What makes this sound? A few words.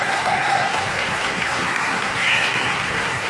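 applause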